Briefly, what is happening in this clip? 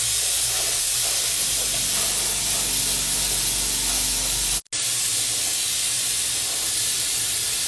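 Drying air blowing through a homemade hair-washing machine's tank onto wet hair: a loud, steady hiss with a low hum underneath.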